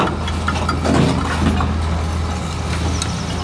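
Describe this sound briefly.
Bricklaying: a steel trowel scraping and tapping on bricks and mortar.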